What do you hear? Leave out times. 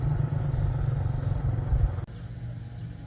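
Chickens calling over a low steady rumble, the sound shifting abruptly several times.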